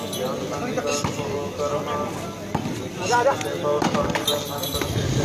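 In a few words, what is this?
volleyball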